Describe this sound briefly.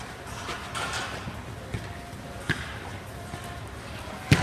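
Futsal ball kicked during play: a few sharp thuds.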